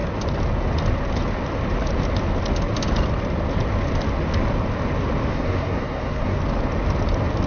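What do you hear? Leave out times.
Steady road and engine noise inside a moving car at about 40 mph.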